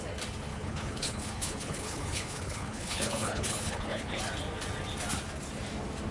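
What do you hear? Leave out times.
Steady low hum of an Airbus A330-300 cabin, with scattered light clicks and knocks and faint voices in the background.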